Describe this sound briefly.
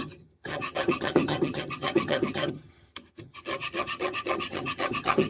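Hand scraper pushed in quick repeated strokes across the toolpost seat on a Holbrook lathe's topslide, taking metal off the high spots to bring the seat flat and true. The scraping runs in spells with several short pauses between them.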